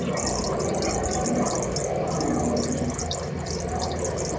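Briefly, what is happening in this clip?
Aquarium air stones bubbling steadily, a continuous fizz of small bubbles breaking and trickling at the water surface, over a low steady hum.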